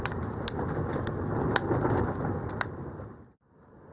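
Wood fire burning in a wood stove: a steady rush of flame with sharp crackles and pops from the burning logs. The sound fades out briefly near the end.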